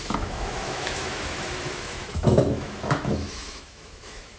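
Handling noise from a smartphone being held and set in place: rubbing against the microphone with a few knocks, the loudest two about two and a half and three seconds in.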